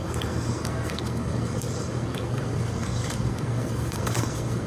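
Tarot cards being shuffled by hand: scattered light clicks and flicks of the cards, with one sharper snap about four seconds in, over a steady low hum.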